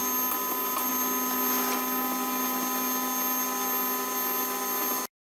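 Anet A8 3D printer's Z-axis stepper motors turning the freshly aligned and greased lead screws to move the carriage: a steady whine with a few light clicks, cutting off sharply near the end.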